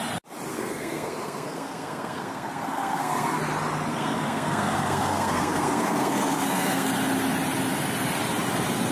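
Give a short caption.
Highway traffic passing close by: trucks, coaches, cars and motorbikes, with engine and tyre noise.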